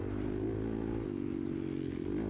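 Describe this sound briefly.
Motocross dirt bike engine being ridden hard.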